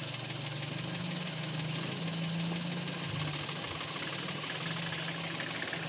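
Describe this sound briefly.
Daihatsu Ayla engine idling with a steady low hum. The engine has been damaged by running out of engine oil.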